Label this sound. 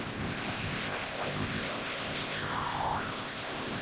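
water spray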